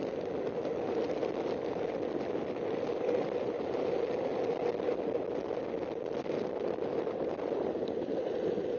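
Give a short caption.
Speed trike rolling fast down an asphalt road.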